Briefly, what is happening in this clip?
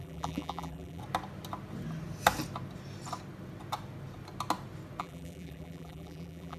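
Irregular small clicks and taps of plastic as hands work on the underside of a toy RC car's plastic chassis, opening its battery compartment.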